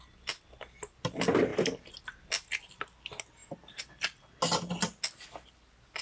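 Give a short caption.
A person chewing beef and rice: a run of short, wet mouth clicks and smacks.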